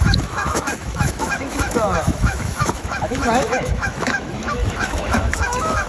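A flock of birds calling, many short overlapping calls throughout, over a low rumble.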